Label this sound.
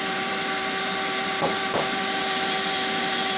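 vacuum cleaner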